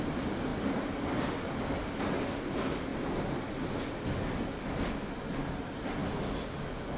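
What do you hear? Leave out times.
London Underground 1992 Tube Stock car running through a tube tunnel, heard from inside: a steady rumble and roar of the wheels and chopper-controlled LT130 traction motors, with a steady low hum and frequent irregular clicks of the wheels over rail joints.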